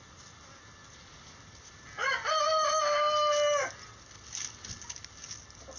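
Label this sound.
rooster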